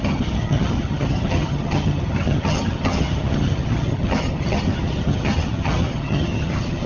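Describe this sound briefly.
Freight train's tank wagons rolling past, their wheels clacking over the rail joints in a steady run of clicks over a low rumble.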